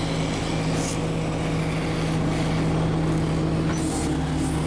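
International DT466 diesel engine of a garbage truck running and driving the hydraulic pump, a steady hum. About four seconds in, the low rumble grows as the hydraulics take load to raise the rear packer.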